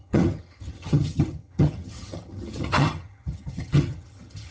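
Cardboard shipping box and packing being handled: a sharp knock near the start, then several more knocks and thumps about a second apart, with cardboard scraping and rustling between them.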